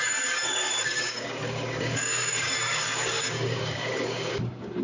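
Band saw running and cutting through 1/4-inch Baltic birch plywood, a steady motor hum under the hiss and whine of the blade in the wood. The cutting noise swells twice and stops near the end while the saw keeps running.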